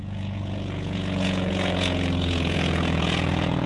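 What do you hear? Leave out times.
North American T-28D Trojan's Wright R-1820 nine-cylinder radial engine at full takeoff power.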